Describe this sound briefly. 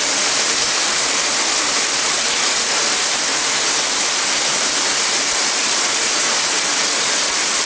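A running shower: a steady, even hiss of spraying water.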